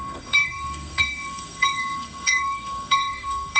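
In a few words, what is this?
railroad bell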